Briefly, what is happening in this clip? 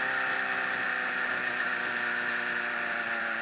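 Motorcycle engine heard from on board with heavy wind rush.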